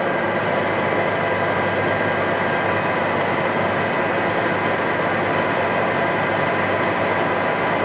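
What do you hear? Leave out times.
Mexpol TUB 560 center lathe running idle at a steady spindle speed, the empty chuck turning with nothing being cut. A steady whine of several high tones rides over a constant motor and headstock hum.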